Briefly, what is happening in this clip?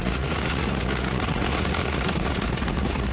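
Ariane 5 rocket at liftoff, its Vulcain main engine and two freshly ignited solid rocket boosters producing a steady, deep rumble.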